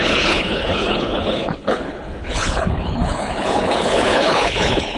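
Battery-electric 1/8-scale RC monster trucks driving hard: a steady rush of tyre and drivetrain noise, with a couple of sharp knocks about two seconds in.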